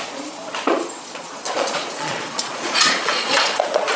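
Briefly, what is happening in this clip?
Containers of glaze being handled at a studio shelf.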